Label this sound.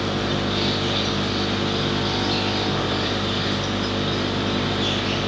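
hum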